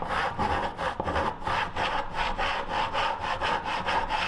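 Western back saw cutting through a board in quick, even strokes, a steady rasp of teeth in wood; it cuts on the push stroke.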